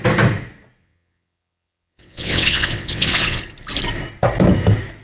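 Hot water and boiled noodles being poured from a pot into a strainer, the water splashing and gushing through in two spells: a brief one just after the start and a longer one from about two seconds in. A couple of sharp knocks near the end are the loudest sounds.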